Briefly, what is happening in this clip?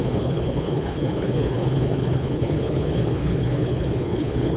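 Handheld gas torch flame hissing steadily as it lights charcoal briquettes.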